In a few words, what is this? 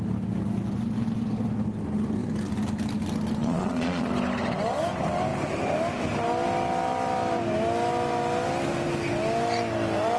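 car burnout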